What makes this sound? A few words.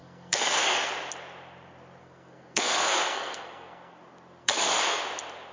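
pistol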